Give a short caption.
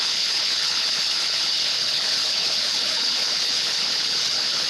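Sawmill band saw running and cutting through a squared mahogany timber: a loud, steady, hissing machine noise with a high edge.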